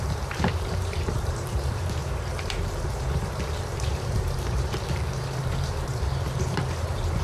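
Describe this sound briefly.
About four sharp clicks, spread out, as plastic parts of an outboard motor's ignition timer base are handled by hand, over a steady background hiss.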